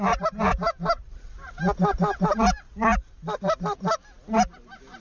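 Goose honking: many short honks in quick succession, several a second, broken by a couple of brief pauses.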